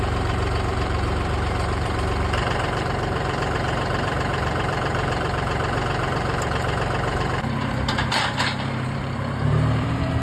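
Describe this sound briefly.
A vehicle engine idling steadily.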